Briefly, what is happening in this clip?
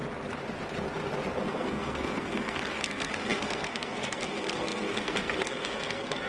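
Model railway steam locomotive and its goods wagons running past on the track: a steady motor hum with the wheels clicking over the rail joints.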